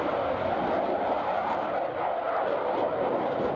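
Eurofighter Typhoon fighter jet in display flight, its twin EJ200 turbofan engines making a steady, loud jet noise.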